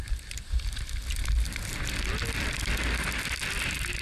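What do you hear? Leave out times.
Skis sliding and scraping through chopped-up snow, with scattered crackling clicks.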